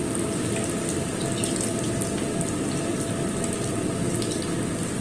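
Potato fingers deep-frying in hot ghee in a kadhai: a steady bubbling sizzle with small crackles.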